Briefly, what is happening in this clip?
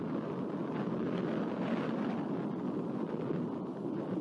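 Thunder rolling on as a long, steady low rumble during a thunderstorm.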